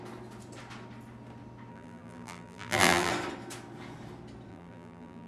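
A foil-covered metal baking pan put into an oven and slid onto the wire rack: light knocks, then one loud scraping clatter about halfway through. A steady low hum runs underneath.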